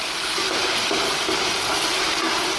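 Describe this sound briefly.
Chopped onions, curry leaves and ground shallot paste sizzling in oil in a nonstick kadai, sautéing.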